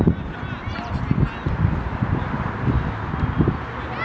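Sideline sound of a youth soccer match in play: faint shouts from players and spectators over a busy outdoor background, with irregular low thumps.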